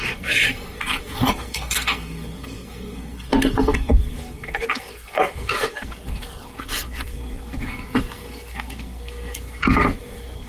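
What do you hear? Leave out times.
A pencil scratching along a steel combination square as lines are marked on a fibreboard panel. Scattered sharp clicks and knocks come as the square is moved and set down on the board and the saw's metal top.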